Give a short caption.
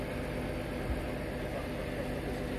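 A large vehicle engine idling steadily, its speed unchanging.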